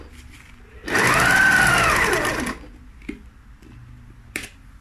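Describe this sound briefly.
Janome electric sewing machine stitching in seven short runs, its motor whine rising and falling in pitch with each run, with pauses between. The stops are where the needle is left down and the fabric is lifted and turned to follow the curve around an eyelet ring.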